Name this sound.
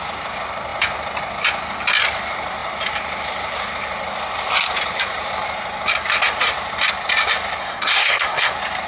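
handling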